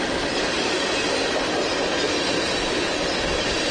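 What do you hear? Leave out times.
Freight cars of a long train rolling past close by: a steady, loud rumble of steel wheels on the rails, with faint high ringing tones above it.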